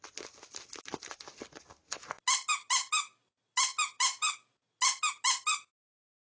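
Tape-covered paper egg squishies crinkling and crackling as fingers squeeze them, followed by three quick runs of four high squeaky-toy squeaks.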